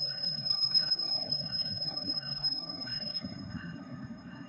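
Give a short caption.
NJ Transit multilevel commuter train with an ALP-46A electric locomotive rolling slowly past on departure, wheels rumbling low and steady, with a rhythmic pulsing of high tones.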